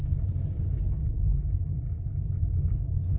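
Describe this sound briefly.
Steady low rumble of a car driving slowly, heard from inside the cabin: engine and road noise with no sudden changes.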